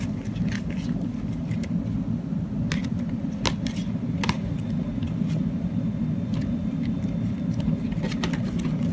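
Shrink-wrapped cardboard CD cases handled and shuffled by hand: scattered crinkles and clicks of plastic wrap and card, a few sharper ones near the middle and a quick cluster near the end, over a steady low hum.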